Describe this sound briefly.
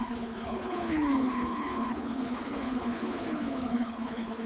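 IndyCar race cars' 2.2-litre twin-turbocharged V6 engines at racing speed passing one after another through the turn. Each engine note drops in pitch as the car goes by.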